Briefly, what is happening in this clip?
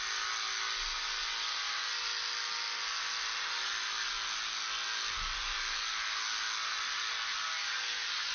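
Cordless electric hair trimmer running steadily while trimming hair along the side of the head, with a few soft low knocks.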